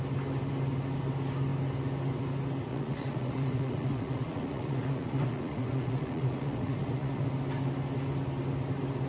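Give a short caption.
Steady electrical hum, with a few sharp metal knocks and clinks of steel parts being handled.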